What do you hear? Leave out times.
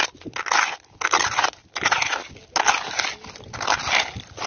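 A hand scraping and digging through coarse, gritty coral sand close to the microphone.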